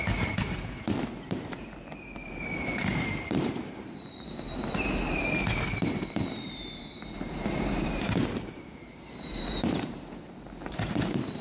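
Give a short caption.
Aerial fireworks display: a dozen or so sharp bangs of bursting shells over a low rumble, with several long firework whistles, each falling slowly in pitch and overlapping the next.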